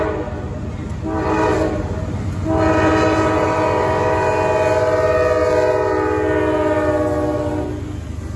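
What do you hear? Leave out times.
Locomotive air horn blowing over the rumble of a passing freight train: two short blasts.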